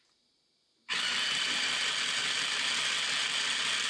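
Sewing machine stitching a seam. A brief run stops right at the start, and after about a second's pause the machine starts again and runs at a steady speed.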